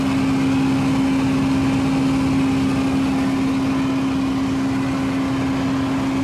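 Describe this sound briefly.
Aircraft ground power unit's engine running at a constant speed, a loud steady hum on one unchanging pitch.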